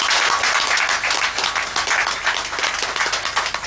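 A small group of people clapping, the separate claps distinct, in applause after a cheerleaders' chant.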